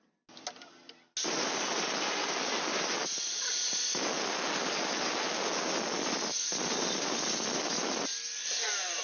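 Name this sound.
power tool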